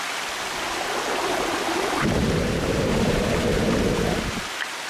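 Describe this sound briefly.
Small rocky mountain stream flowing steadily over stones.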